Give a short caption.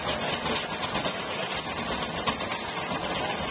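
Drum line playing a dense, continuous beat on barrels and buckets with clashing cymbals, over the noise of an arena crowd.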